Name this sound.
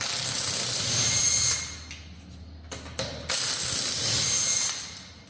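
impact wrench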